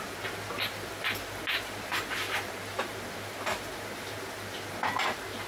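Light, irregular clicks and taps of a utensil against a small bowl, about a dozen in all, with the loudest pair about five seconds in.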